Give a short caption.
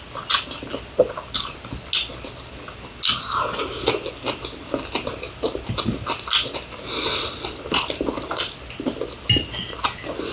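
Close-up chewing and biting sounds of a person eating stir-fried pancit canton noodles with vegetables, with short clicks and taps of a metal fork against a ceramic plate between bites.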